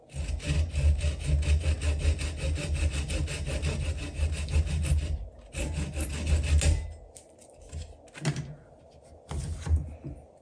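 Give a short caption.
Hand saw cutting through a small block of wood in quick back-and-forth strokes.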